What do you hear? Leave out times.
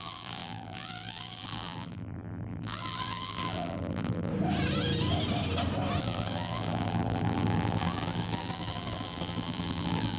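Small electric drive motor of a toy RC off-road car whining as it drives across a tiled floor, its pitch rising and falling with the throttle.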